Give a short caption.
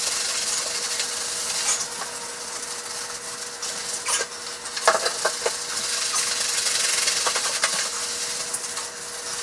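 Hands lathering shampoo into a wet Shetland sheepdog's coat: wet, soapy rubbing of fur that comes and goes in waves.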